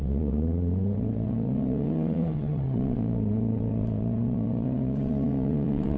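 1835 cc air-cooled VW Beetle flat-four pulling hard under full acceleration, heard from inside the cabin: the engine note rises, drops sharply at a gear change about 2.3 seconds in, then climbs steadily again in the next gear.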